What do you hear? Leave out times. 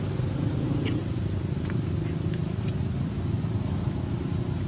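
Steady low rumble of an engine running, like a motor vehicle idling nearby.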